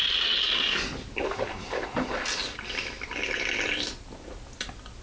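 A wine taster draws air through a mouthful of red wine with a loud hissing slurp, then swishes and chews it around the mouth in several short bursts, with a small click near the end.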